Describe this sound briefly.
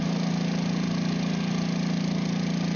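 An engine running at a steady speed, a constant low drone.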